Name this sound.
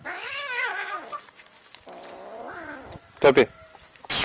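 kitten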